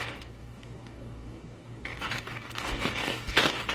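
Plastic mailer bag crinkling and rustling as it is handled and opened, in quick rough strokes, with a burst at the start and busier in the second half.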